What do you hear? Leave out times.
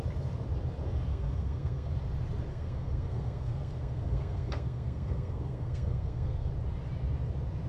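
Electric commuter train running, heard from inside the passenger car: a steady low rumble with a few sharp clicks.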